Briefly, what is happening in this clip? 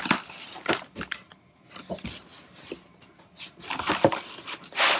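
Cardboard box inserts and foam packing pieces being handled and pulled out of a shipping box: irregular rustling, scraping and crinkling, in short spells with brief pauses between them.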